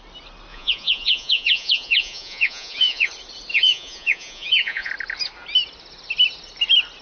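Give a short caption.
Several songbirds singing and calling at once: quick chirps, whistled notes and fast trills.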